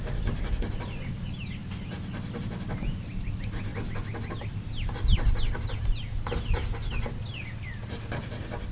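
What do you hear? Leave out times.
A coin scraping the scratch-off coating from a lottery ticket, in many short, quick strokes in groups with brief pauses between them.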